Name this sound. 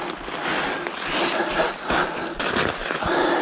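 footsteps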